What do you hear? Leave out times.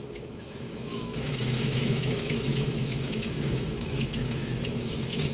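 Hummingbirds at feeders.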